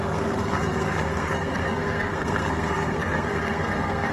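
48-volt electric motor turning a sail drive, running with a steady, quite silent hum. The sail drive has no gear oil in it yet, so it keeps some noise.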